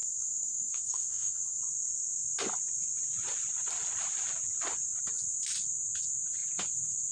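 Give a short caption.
Steady high-pitched drone of an insect chorus, with frequent sharp snaps, cracks and rustles of stems and twigs as undergrowth is pulled and broken by hand to clear a spot.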